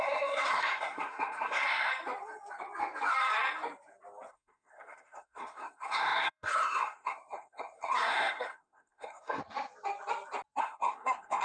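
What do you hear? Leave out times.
A flock of Kadaknath chickens clucking and calling in repeated bursts of quick notes, with a rooster crowing among them.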